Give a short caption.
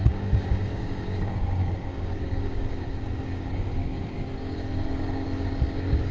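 ATV quad engine running under way. Its pitch climbs slowly as it pulls and drops back several times, over a heavy low rumble.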